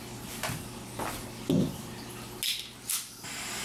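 Handheld butane torch lighter being fired: a knock, then two sharp clicks of its igniter, after which the flame catches with a faint steady hiss.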